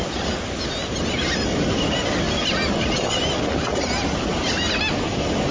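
A flock of gulls calling, short squawks scattered throughout, over the steady wash of surf and wind.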